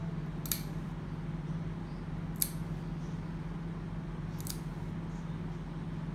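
Nail clipper snipping a cat's claws: three sharp clicks about two seconds apart, over a steady low hum.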